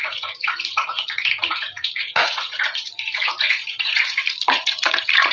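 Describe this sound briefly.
A bread sandwich being dipped and pressed by hand in a wet batter in a bowl, with irregular squelching and splashing.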